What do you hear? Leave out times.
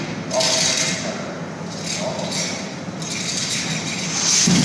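A wushu spear being swung and struck through a routine, with its whooshes and the athlete's feet thudding and sliding on the carpeted floor.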